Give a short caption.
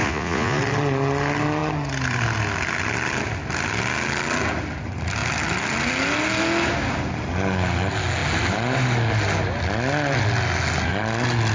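Demolition derby cars' engines revving up and down over and over as the wrecked cars push and manoeuvre in the mud.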